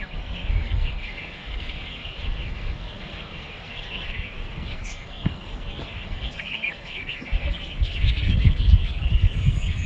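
Many small birds chirping and singing together in a steady chorus, with a low rumble underneath.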